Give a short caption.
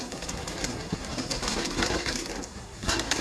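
Mountain bike riding down a dirt trail: a steady rush of tyre and wind noise, broken by frequent short rattles and knocks from the bike over bumps and roots.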